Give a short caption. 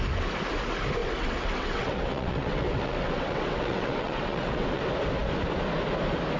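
Water of a shallow stream running over stones, a steady rushing.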